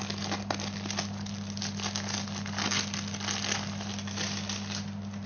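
Clear plastic wrapping crinkling and crackling in irregular bursts as a pack of watercolour postcards is pulled out of it and handled, easing off near the end. A steady low hum runs underneath.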